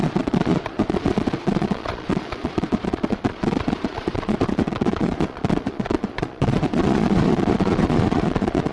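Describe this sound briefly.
Aerial fireworks show.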